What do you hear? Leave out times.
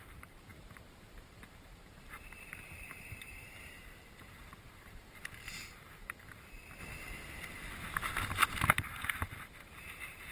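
Handling noises from unhooking a channel catfish with pliers on gravel.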